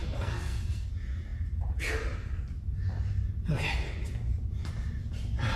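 A man breathing hard from exertion mid-workout: four heavy, noisy breaths about two seconds apart, over a low steady rumble.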